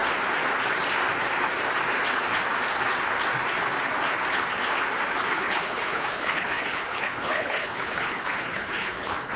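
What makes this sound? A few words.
applause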